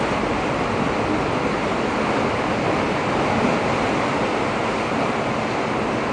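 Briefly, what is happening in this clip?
Rough ocean surf breaking over the reef and rocks of a rocky shore, a steady rush of waves that swells slightly now and then.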